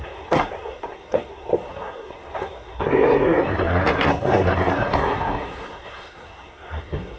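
A plastic cutting mat sliding across the table into a Cricut cutting machine, a scraping sound lasting about two and a half seconds, after a few light taps of handling the paper and mat.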